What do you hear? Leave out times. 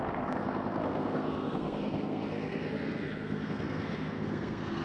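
Helicopter flying: a fast, even rotor beat over a steady engine hum.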